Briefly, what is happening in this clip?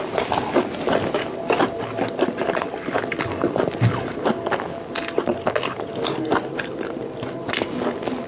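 Close-miked crunching and chewing of crisp fried food, mainly Mughlai paratha. There are many small sharp crackles as pieces are torn and bitten, in irregular runs throughout.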